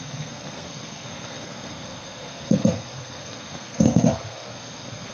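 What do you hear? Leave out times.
Computer mouse clicking in quick pairs.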